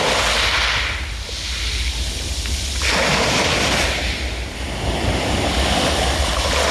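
Small sea waves breaking on a pebble beach: three rushes of surf about every three and a half seconds, each swelling and then fading as the foam washes over the stones.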